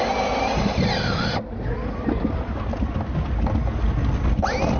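FRC competition robot heard from its own onboard camera while driving: drivetrain and mechanism motors rumbling, with knocks. A loud burst of noise with squealing glides lasts about a second and a half near the start, and a shorter one comes near the end.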